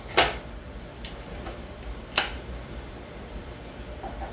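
Kitchen utensil knocking lightly on a container a few times, single sharp clicks about two seconds apart, over a low steady hum.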